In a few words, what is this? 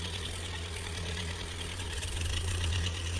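tractor engine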